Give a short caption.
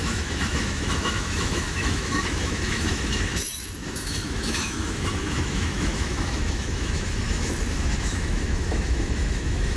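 CSX freight train of open-top hopper and gondola cars rolling past at close range: a steady, loud noise of steel wheels running on the rails.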